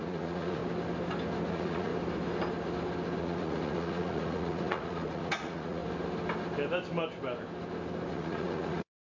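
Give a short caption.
Steel locking C-clamps clicking and clanking against a heavy steel angle and a steel welding table as they are worked open and shut, a dozen or so irregular sharp knocks, over a steady machine hum.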